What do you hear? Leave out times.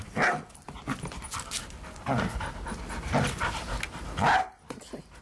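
Two dogs barking repeatedly during a game of tug with a Jolly Ball.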